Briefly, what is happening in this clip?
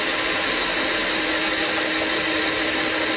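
Electric drill driving a metal hole saw through white plastic, running at one steady speed and pitch.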